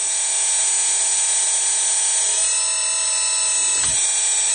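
Electric-motor-driven hydraulic pump of an RC scale excavator running with a steady high whine, its tone thickening a little about halfway through. It runs free of cavitation: the air has been bled out and the oil flows clean without bubbles.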